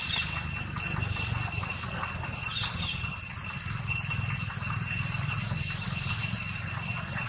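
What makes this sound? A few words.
insects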